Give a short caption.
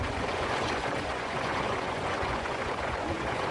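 Steady hiss of rain falling.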